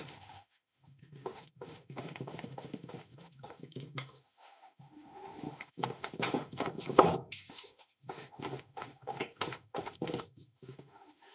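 Thick drop-scone batter being mixed in a bowl, a wet squelching with rapid clicks of the utensil against the bowl, in three spells with short pauses between.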